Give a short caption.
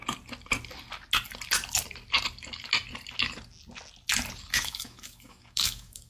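Close-miked chewing and biting of a roasted jerk-style chicken leg: wet mouth clicks and smacks in irregular bursts.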